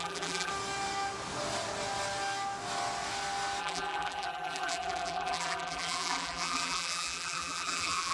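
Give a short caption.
Hyd-Mech S-25P swing-frame horizontal band saw cutting through rectangular metal tubing: loud steady machine noise with a ringing squeal from the blade in the cut.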